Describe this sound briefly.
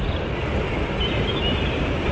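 Miniature railway carriages rolling past on 12-inch gauge track, with sharp clicks over the rail joints.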